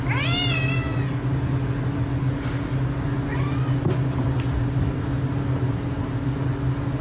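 A domestic cat meows once near the start, a long call that rises and then falls in pitch, and gives a shorter, fainter meow about three and a half seconds in. Under both runs a steady low hum, with a single sharp click about four seconds in.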